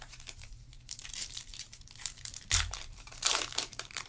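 Plastic wrapper of a Panini Elite Extra Edition baseball card pack being torn open and crinkled by hand, with louder crackles about two and a half and three seconds in.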